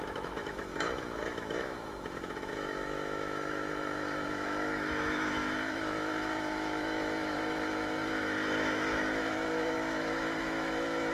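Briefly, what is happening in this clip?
A Jawa 20 Pionýr moped's 50 cc two-stroke single-cylinder engine running under way.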